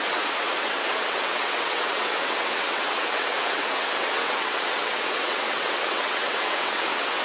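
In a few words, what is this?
hiss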